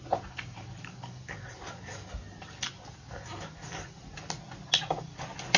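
Close-miked eating by hand: chewing with many sharp wet mouth clicks and smacks, and fingers mixing rice and curry on metal plates, over a steady low hum.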